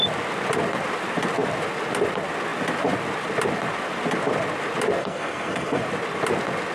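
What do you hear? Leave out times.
Steady rain in a thunderstorm, hissing, with frequent sharp taps of drops hitting a hard surface close to the microphone.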